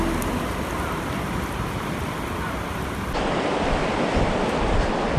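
River water rushing over shallow riffles, mixed with wind buffeting the microphone. The noise shifts abruptly about three seconds in.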